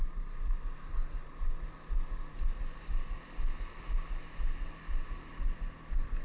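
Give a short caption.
Sea water sloshing and splashing around a wading angler's legs in shallow surf.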